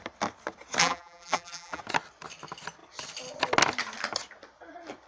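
A run of irregular clicks, knocks and rustles from objects being handled close to the microphone, loudest at the start and about a second in.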